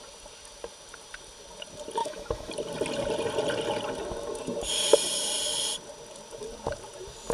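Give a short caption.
Scuba regulator breathing underwater: slow breaths, each a long bubbling exhale and a short hissing inhale, about three in all.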